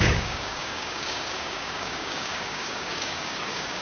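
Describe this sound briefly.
Steady rain.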